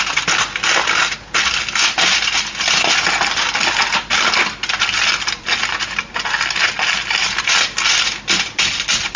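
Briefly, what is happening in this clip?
Hands-on kitchen prep sounds: a paper towel rustling over raw shrimp.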